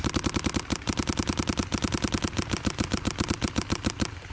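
Paintball marker firing a rapid, even string of shots, about ten a second, close by, for roughly four seconds before stopping just before the end.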